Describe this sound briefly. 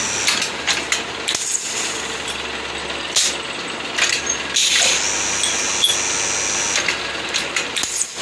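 Small plastic bottle-moulding machine running.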